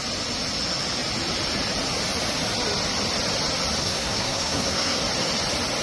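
Tumpak Sewu waterfall's many streams falling, a steady rushing noise that does not change.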